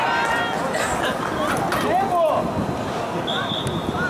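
Voices shouting calls across an outdoor soccer field during play, with a short, steady high tone near the end.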